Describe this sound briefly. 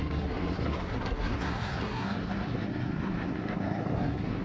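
Onboard sound of a Honda-powered go-kart in a race: its small four-stroke engine running hard and steady, its note easing off and picking up again a couple of times.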